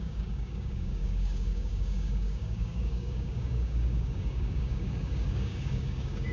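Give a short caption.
Low, steady road and engine rumble heard from inside a moving car's cabin.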